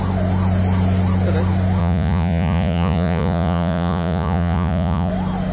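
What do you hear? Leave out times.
Emergency vehicle siren sounding a fast up-and-down yelp without a break, over a steady low hum.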